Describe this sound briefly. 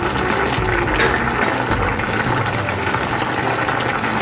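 Mackerel in coconut milk simmering in a stainless steel pan: a steady bubbling and crackling.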